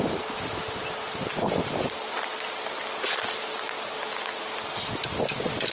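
Insects buzzing in a faint steady hum, with scattered light crackles and clicks, a cluster about three seconds in and more near the end.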